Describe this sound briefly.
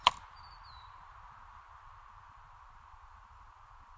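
A single sharp thwack from an archery shot.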